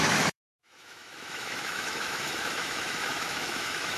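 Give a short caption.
Small mountain creek rushing and splashing steadily down a rocky cascade.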